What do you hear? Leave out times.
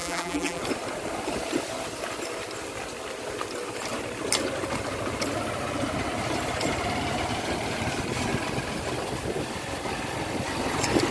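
Motorbike engine running at low speed over a rough dirt track, its pitch rising and falling gently, with rattles and clicks from the bumps.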